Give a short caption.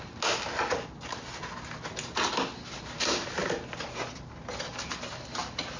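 Cardboard packaging being handled: the box and its cardboard inserts scraping, rustling and knocking in irregular bursts.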